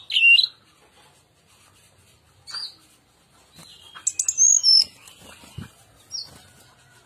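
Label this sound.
flycatcher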